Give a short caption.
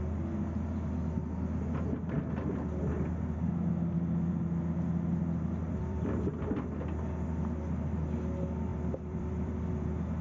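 Tata Hitachi hydraulic excavator's diesel engine running steadily under digging load, with a whining tone that comes and goes as the arm and bucket move. A few knocks and scrapes come from the bucket biting into stony soil.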